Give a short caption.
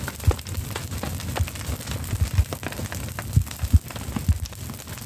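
Fire burning through dry banana leaves and plant litter, crackling and popping steadily, with a low, uneven rumble underneath.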